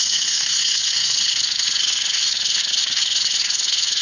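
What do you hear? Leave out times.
Small Stuart 10V model steam engine running on compressed air: a steady, fast hiss of air through the cylinder and exhaust with a light mechanical rattle.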